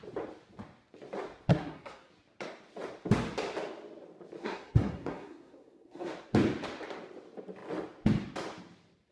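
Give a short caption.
A hockey player taking wrist shots one after another with an Easton V9E stick: each shot is a sharp clack of stick blade and puck on the shooting surface.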